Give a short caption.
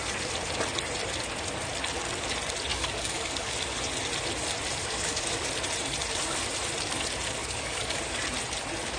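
Steady rain falling: an even, continuous hiss with a few faint drips.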